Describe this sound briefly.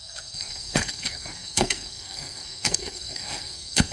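Insects trilling steadily.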